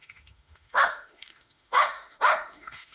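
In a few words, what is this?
dog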